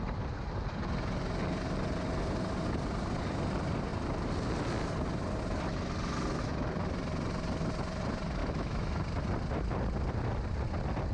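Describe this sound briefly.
Sodi RT8 rental kart's engine running on track, heard from the driver's seat, with heavy wind noise on the microphone; a loud, steady drone.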